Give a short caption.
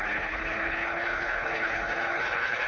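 A 2008 Yamaha R6's 600 cc inline-four engine running at high revs under racing load. It is a steady, high-pitched drone whose pitch climbs slowly.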